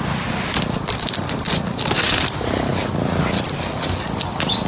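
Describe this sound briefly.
A cat's claws scratching and scrabbling on tree bark as it climbs the trunk: a faint, irregular run of quick scratches and clicks.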